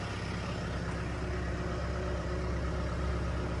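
2013 JLG G9-43A telehandler's diesel engine idling steadily, a low, even running sound.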